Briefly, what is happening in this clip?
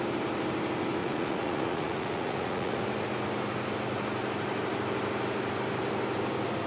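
Ricardo diesel generator set's engine running loud and steady at constant speed, an even drone with no change in pitch.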